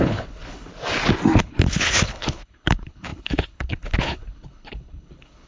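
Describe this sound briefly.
A large flat-packed cardboard box being shoved and shifted after it wedged, close to the microphone: scraping and rubbing.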